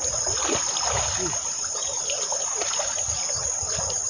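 Steady high-pitched chirring of insects, crickets, with faint splashing and trickling water as a person wades in a creek and handles a wet fishing net.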